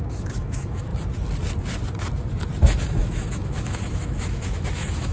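Brown paper towel rustling and rubbing as the engine oil dipstick is wiped clean, with one sharper knock about two and a half seconds in, over a steady low background rumble.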